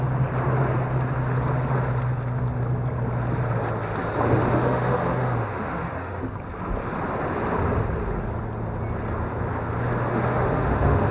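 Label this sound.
waves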